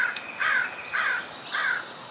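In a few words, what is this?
crow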